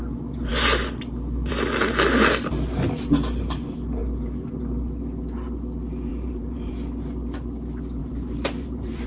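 Kalguksu noodles slurped in two pulls, about one and two seconds in, then a knock and scattered small clicks of tableware, over a steady low hum.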